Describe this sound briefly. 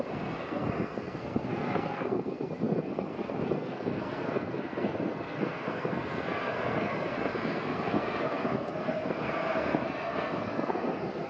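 SH-60K naval helicopter flying past: steady rotor and turbine noise.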